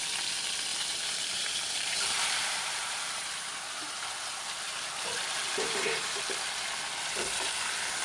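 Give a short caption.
Crab pieces frying in hot oil in a kadai, a steady sizzle stirred with a wooden spatula.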